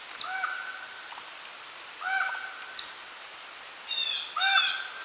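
Woodland birds calling. One bird gives a short call that rises and then levels off, three times about two seconds apart, while other birds add high, thin chirps.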